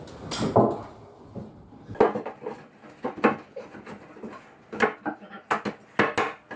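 Irregular sharp knocks and clinks, about a dozen in all, from a pine board and small hard fittings being handled and set in place.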